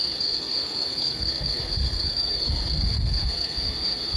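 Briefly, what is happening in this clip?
A steady, high, fast-pulsing insect trill with no break.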